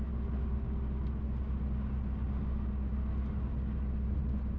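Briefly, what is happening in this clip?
Inside the cab of a MAN TGX truck cruising at steady speed: the diesel engine drones evenly under the road and tyre rumble, with no gear change or change in revs.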